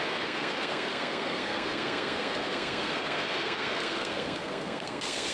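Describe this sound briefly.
Wildfire burning through dry grass and brush: a steady rushing roar with a few faint crackles.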